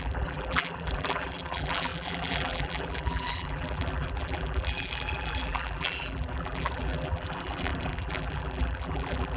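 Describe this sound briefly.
Freight train of covered hoppers and tank cars rolling past close by: a steady rumble with the clicking of wheels over the rail joints.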